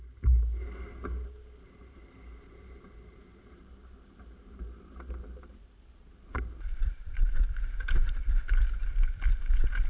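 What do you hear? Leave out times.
Mountain bike riding down a dirt trail, heard through a camera worn by the rider.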